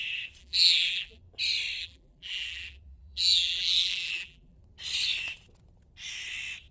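Fledgling songbirds giving short, harsh, hissing begging calls over and over, about one a second, loud and close.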